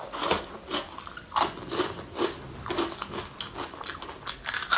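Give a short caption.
Close-miked eating: a person chewing rice and rajma eaten by hand.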